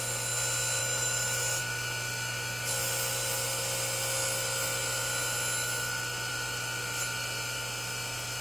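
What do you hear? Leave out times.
Sharp SG-618 surface grinder running, its wheel spindle giving a steady hum and whine while the wheel grinds a workpiece on the magnetic chuck.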